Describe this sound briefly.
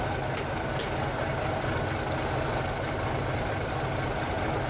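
A large engine running steadily, a constant drone with no change in speed.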